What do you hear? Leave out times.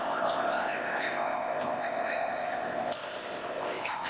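Indoor field hockey play in a reverberant sports hall: players shouting and calling to each other, with repeated sharp clacks of sticks hitting the ball and the ball striking the side boards, amid footsteps on the wooden floor.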